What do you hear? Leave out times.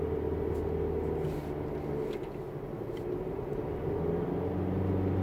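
Car driving along a road, heard from inside the cabin: steady engine and tyre noise, with the engine note rising and easing off several times.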